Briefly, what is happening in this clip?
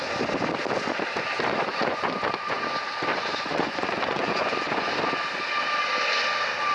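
Union Pacific double-stack intermodal freight train rolling steadily past: a continuous rumble and rattle of the well cars on the rails, with runs of wheel clicks over the rail joints.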